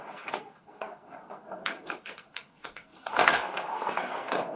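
A ball rolling and rattling around the plastic track of a Catit Senses Super Roller Circuit as a cat bats at it, with a string of sharp clicks and taps. A louder, longer roll starts about three and a half seconds in and lasts over a second.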